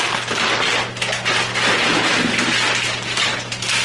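Crinkling and rustling of plastic instant-noodle packets and grocery bags as items are pulled out and handled, in irregular bursts.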